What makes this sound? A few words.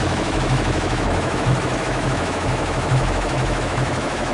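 machine gun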